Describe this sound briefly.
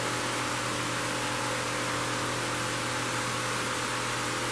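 Steady machine hum with a constant hiss, unchanging in level throughout.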